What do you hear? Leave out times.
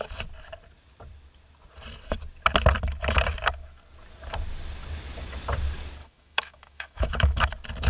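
Handling noises in a plastic fishing kayak: irregular clicks, knocks and scrapes, with wind buffeting the microphone as a low rumble.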